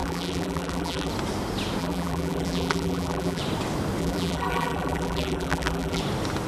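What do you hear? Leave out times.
Outdoor wildlife ambience.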